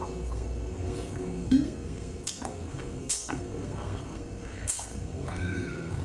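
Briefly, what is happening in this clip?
A man drinking soda from a glass bottle close to the microphone: a few short gulps, lip smacks and sharp clicks, over a steady low hum.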